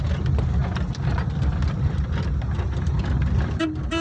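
Vehicle engine running with a steady low rumble while driving, heard from inside the cab. Near the end the horn sounds twice, a very short beep and then a slightly longer one.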